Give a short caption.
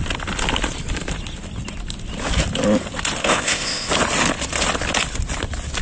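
Woven plastic sack rustling and crinkling, with scattered sharp taps and clicks, as a fish is worked off the steel tines of a multi-pronged fish spear into the sack.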